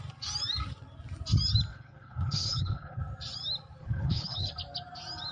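Recorded bird calls played through a speaker as a lure: a mix of agitated small-bird calls used to draw birds to lime sticks. Short high chirps repeat about once a second over a faint steady tone, with one low thump about one and a half seconds in.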